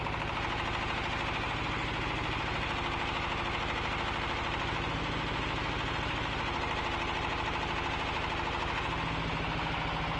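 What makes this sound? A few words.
diesel generator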